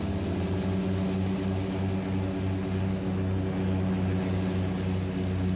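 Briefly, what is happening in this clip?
Propeller aircraft's engine and propeller heard from inside the cabin through landing: a steady drone.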